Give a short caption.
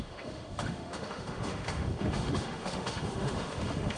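Heritage passenger train of wooden coaches rolling past, with a loud, uneven low rumble of the cars on the rails.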